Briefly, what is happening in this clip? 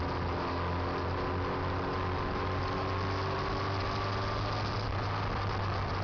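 Motorcycle engine running at road speed, heard from on the bike over a steady rush of noise.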